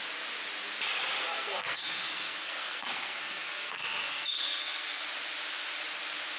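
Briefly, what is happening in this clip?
Basketball bouncing on a hardwood gym floor in irregular runs of bounces as a player shoots around, echoing in the large hall, with short high squeaks and a steady hum underneath.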